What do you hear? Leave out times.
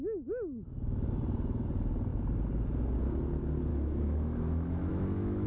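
Motorcycle engine running under way with wind rush.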